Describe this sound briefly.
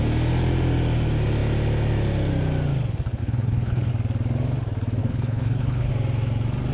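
ATV engine running and being revved while churning through thick mud, its pitch rising and falling as the throttle is worked.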